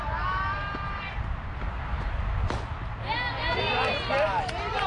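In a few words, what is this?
cheering players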